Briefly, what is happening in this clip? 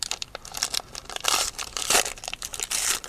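Clear plastic wrapper of a Panini Contenders football card pack being torn open and crinkled by hand.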